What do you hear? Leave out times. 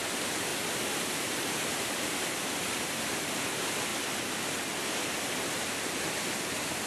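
Rushing river water churning through whitewater: a loud, steady rush with no breaks.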